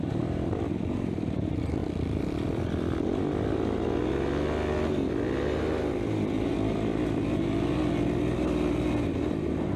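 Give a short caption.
Race ATV engine at race pace under the rider, its pitch climbing and dropping again and again as the throttle is worked and gears change over rough dirt.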